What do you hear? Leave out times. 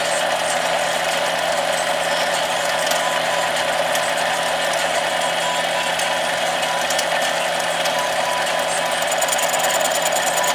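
Small metal lathe running steadily while a tool turns a piston, motor and gear noise with a steady hum.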